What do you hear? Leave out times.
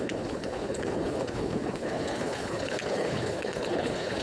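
Riding a bicycle on a paved country road: steady wind on the microphone and tyre rumble, with scattered sharp rattling clicks from the bike.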